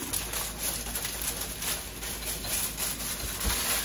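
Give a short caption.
Spatula stirring and pressing thick rice-and-coconut dough in a non-stick pan, making a run of soft, irregular scrapes and pats as the batter thickens into dough.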